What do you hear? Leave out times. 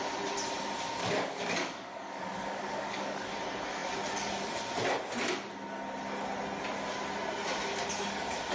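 Automatic seam welding machine running.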